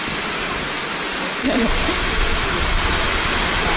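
Steady rain hiss. A little under two seconds in there is a short click and the rain turns louder, with a low rumble under it.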